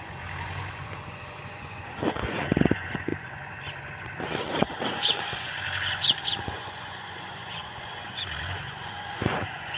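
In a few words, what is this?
tractor engine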